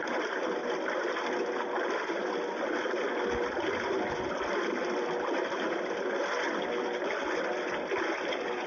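GE top-load washer with a low-profile wash plate churning water in the tub: steady sloshing and swishing over a faint motor hum.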